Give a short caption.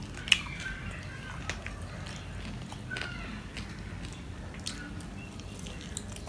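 Hand-eating sounds: soft wet chewing of rice mixed with greens and curry, and fingers mixing food on a steel plate, with scattered soft clicks and a few sharp ticks.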